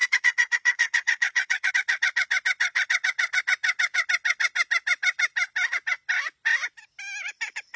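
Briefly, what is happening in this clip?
Red junglefowl hen calling in long runs of fast, evenly spaced clucks, the kind of hen call used to lure wild junglefowl.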